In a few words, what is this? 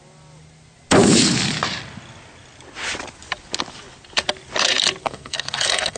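rifle shot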